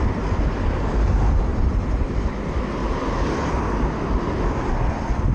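Wind gusting on the microphone over a steady rush of outdoor road noise, with a stronger buffet about a second before the end.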